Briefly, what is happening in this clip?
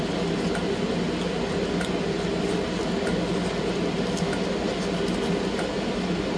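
Silicone mold being flexed and peeled off a freshly cured UV-resin heart shaker frame by gloved hands.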